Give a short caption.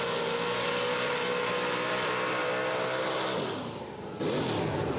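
Mud-bog pickup truck's engine held at high revs as it churns through the mud pit, the pitch steady.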